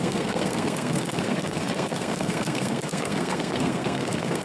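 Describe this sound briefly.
Steady rain pattering on a window, with small crackles from a wood fire.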